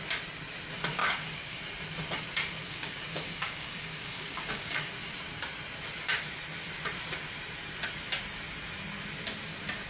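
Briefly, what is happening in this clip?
LEGO Technic walking robot running on its electric motor: a steady whir from the motor and plastic gears.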